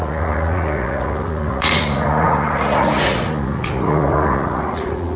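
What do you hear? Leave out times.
Wet, goopy abaca paper pulp being worked by hand onto a pulp painting: a few faint, sharp wet ticks spread through, over a steady low hum.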